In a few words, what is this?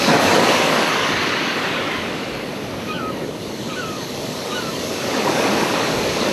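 ocean waves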